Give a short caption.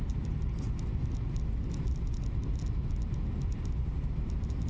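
Steady low rumble of an Italo Alstom AGV (ETR 575) high-speed train running at speed, heard from inside the passenger cabin.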